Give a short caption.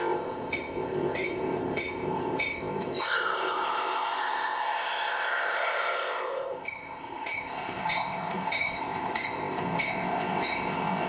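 Norfolk Southern GE AC44C6M locomotive sounding its Nathan P5 five-chime horn for the grade crossing.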